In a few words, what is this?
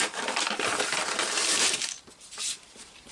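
wrapping paper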